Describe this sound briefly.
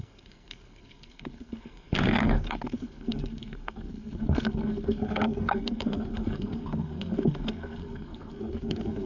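Underwater spearfishing.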